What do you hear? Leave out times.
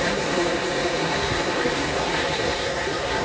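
Several Puch mopeds' two-stroke engines running at riding speed, heard from one of the moving mopeds. The engine note holds steady, with a few shifts in pitch along the way.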